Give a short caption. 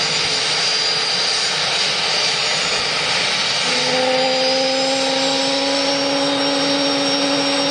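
Aircraft turbine engine whining over a steady rush.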